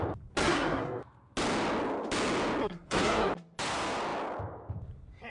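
Six gunshots in steady succession, roughly one every three-quarters of a second, each loud crack trailing off in a long echo.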